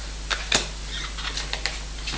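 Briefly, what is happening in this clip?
Cards being laid down on a cloth-covered table one at a time: scattered light taps and slaps, irregularly spaced.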